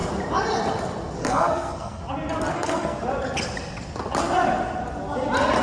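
Badminton rackets striking shuttlecocks: several sharp cracks at irregular intervals, the loudest just after the start and nearly three seconds in. Players' voices carry through the echoing sports hall.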